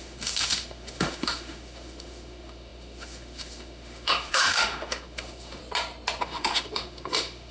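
Handling a shrink-wrapped metal pencil tin and foil booster packs: scattered light clicks and taps, with a louder burst of crinkling plastic wrap about four and a half seconds in.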